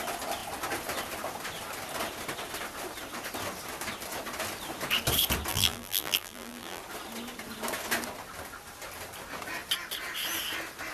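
Birds cooing in the background, with a few sharp clicks and knocks, the loudest about five seconds in.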